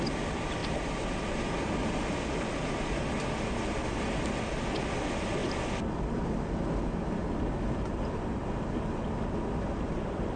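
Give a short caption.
Steady in-car driving noise: engine and tyre rumble with rain hitting the windshield and the wipers sweeping.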